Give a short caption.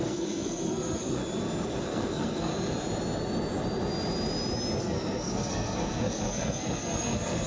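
Small turbojet gas generator of a homemade turboshaft engine running on a test stand.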